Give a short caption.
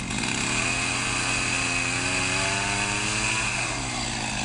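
Chainsaw cutting through a timber fence rail, its engine note sagging and rising as it bites into the wood.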